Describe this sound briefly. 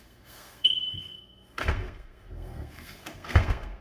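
A hand thumping and patting on an entry door, several separate knocks.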